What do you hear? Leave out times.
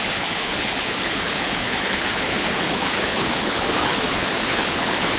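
Waterfall and river rapids: a steady, loud rush of water pouring over rocks.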